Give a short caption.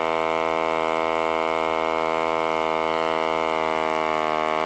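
1947 HP Series I 3.5cc spark-ignition model engine running steadily with its propeller spinning, a constant high buzzing note.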